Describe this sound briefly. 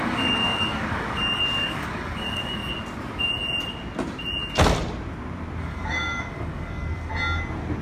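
Siemens S70 light-rail train at the platform.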